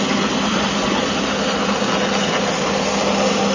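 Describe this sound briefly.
Single-disc rotary floor machine running, its brush scrubbing a wet, foam-covered rug: a steady motor hum over an even wet scrubbing noise.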